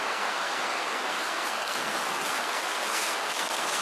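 Steady outdoor woodland background of leaves rustling in a light breeze, with a few faint rustles near the end.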